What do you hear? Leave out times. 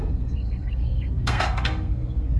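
Small motor of a miniature model machine running with a steady low hum, with irregular sharp clicks and clattering knocks from its mechanism.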